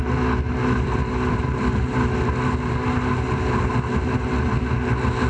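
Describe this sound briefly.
A boat's engine running under way, with water noise.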